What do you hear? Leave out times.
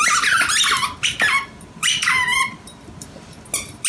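A dog chewing a squeaky toy football, setting off runs of quick, high squeaks with short pauses between them.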